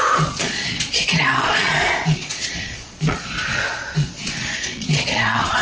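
A woman's heavy, breathy exhales, about three of them, as she works through lunges with dumbbells.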